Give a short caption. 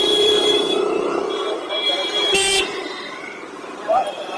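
Vehicle horns honking in a traffic jam.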